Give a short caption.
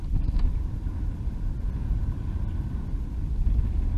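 Wind buffeting an action camera's microphone: a steady, fluttering low rumble.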